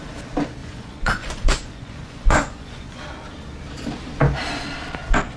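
A handful of short, sharp clicks and knocks of hard objects, with the loudest about two and a half seconds in, and a brief soft rustle shortly before two final clicks near the end.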